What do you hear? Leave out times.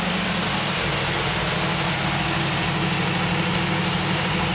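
Chevy 350 small-block V8 in a 1970 Toyota Land Cruiser FJ40 idling steadily.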